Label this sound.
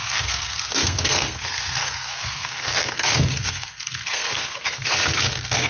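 plastic sheet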